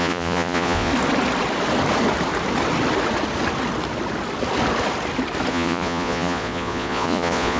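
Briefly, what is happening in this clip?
Sea waves washing and splashing around rocks in shallow water, an uneven rushing that swells and falls.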